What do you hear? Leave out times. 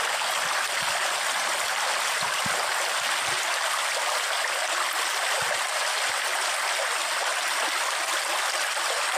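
Small shallow brook babbling steadily over branches and logs, an even rushing and trickling of water.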